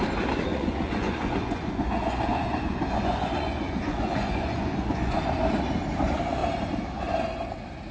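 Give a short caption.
Freight train wagons rolling past close by, their wheels rumbling and clacking over the rails, with a wheel squeal that comes and goes.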